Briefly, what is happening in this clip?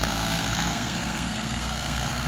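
Mahindra 595 DI Turbo tractor's four-cylinder turbo diesel engine running steadily under load, pulling an 11-tine cultivator through deep tillage in low gear.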